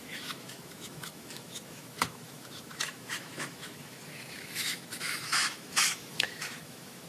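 Paper book handled close to a lectern microphone, its pages turned and rustling softly. There is one sharp tap about two seconds in, and a run of louder page rustles in the second half.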